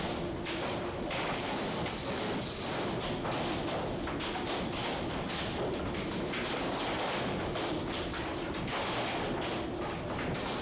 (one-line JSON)
{"title": "Punta Arenas, Región de Magallanes y de la Antártica Chilena, Chile - storm log - seaweed drying process", "date": "2019-03-14 12:50:00", "description": "Seaweed drying process, wind = thunderstorm\n\"The Natural History Museum of Río Seco is located 13.5 km north (av. Juan Williams) of the city of Punta Arenas, in the rural sector of Río Seco, within the facilities of Algina SA; a seaweed drying Company, which have kindly authorized the use of several of their spaces for cultural purposes, as long as they do not interfere with the output of the Company. These facilities were built largely between 1903 and 1905, by the The South America Export Syndicate Lta. firm.\"", "latitude": "-53.06", "longitude": "-70.86", "altitude": "15", "timezone": "America/Punta_Arenas"}